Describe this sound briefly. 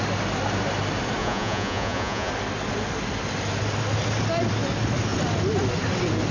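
Steady city street traffic and the low hum of a sightseeing bus's engine, heard from the bus's open upper deck as it drives.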